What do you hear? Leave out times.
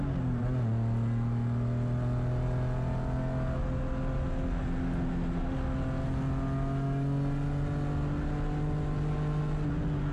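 BMW E36 race car engine at racing throttle, heard from inside the cockpit.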